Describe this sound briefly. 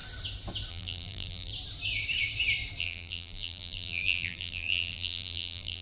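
Lakeside insects and birds: a steady high-pitched insect drone.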